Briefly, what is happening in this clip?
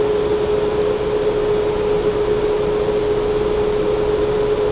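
A steady hum held at one pitch throughout, over a light hiss.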